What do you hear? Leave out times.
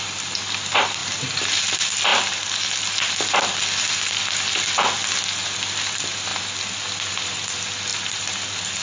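Sliced onion and garlic sautéing in oil in a wok: a steady sizzle, broken by scattered scrapes and taps of a wooden spoon stirring against the pan.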